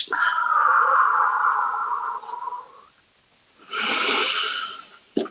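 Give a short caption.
A woman's breathing, faint.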